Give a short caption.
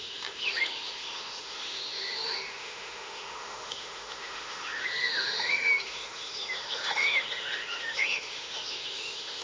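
Several short water splashes as a fish swirls at the surface of a pond.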